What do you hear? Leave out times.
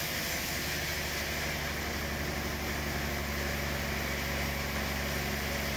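A steady engine running.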